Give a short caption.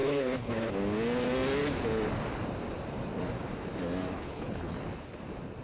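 Dirt bike engine running as the bike is ridden along a rough trail.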